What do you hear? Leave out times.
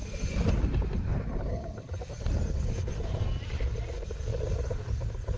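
Wind rushing over the microphone of a camera mounted on a BMX bike riding down a dirt track.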